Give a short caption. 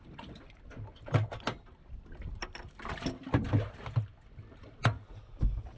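Handling noises on a bass boat deck: a series of sharp knocks and clicks.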